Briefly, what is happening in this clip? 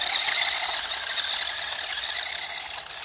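Small electric RC drift car running, a continuous high-pitched whine and squeal that swells and falls as it drives.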